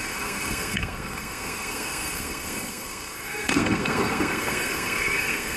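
Aerial firework shells bursting: a sharp bang about a second in, then a louder bang a little past the middle that trails off in an echo.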